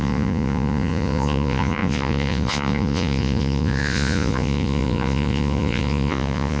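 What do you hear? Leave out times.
JCB 3DX backhoe loader's diesel engine running steadily under load as it digs and loads soil, with two sharp knocks.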